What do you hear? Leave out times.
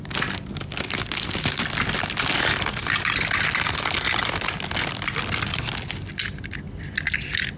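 Clear plastic bag crinkling and rustling as hands handle it and pull acrylic keyrings out.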